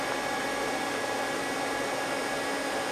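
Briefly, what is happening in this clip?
Steady machine hum and hiss with several steady tones underneath, unchanging throughout: the background running noise of a machine shop, with the Mazak CNC lathe's control powered on.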